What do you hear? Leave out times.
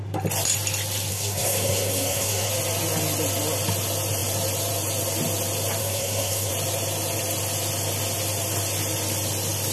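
A few clanks and knocks from handling fish in a stainless steel bowl.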